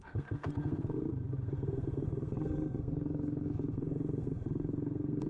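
Suzuki Burgman 400 single-cylinder four-stroke engine starting, on a homemade pickup-coil and CDI ignition: a few separate firing strokes quicken over about a second, then it runs steadily with a fast even beat.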